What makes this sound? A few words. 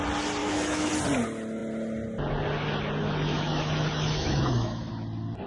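car engine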